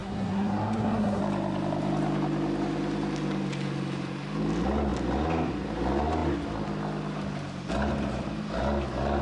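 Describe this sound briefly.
Cupra Formentor VZ5's 2.5-litre five-cylinder engine sounding through an Akrapovič Evolution exhaust, revved again and again while standing, each rev rising and falling in pitch.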